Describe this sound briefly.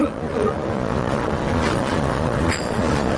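Steady, loud din of a busy restaurant kitchen, a dense rumbling noise, with a few sharp knocks.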